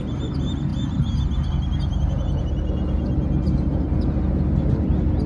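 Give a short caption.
Boat motor running steadily and slowly growing louder.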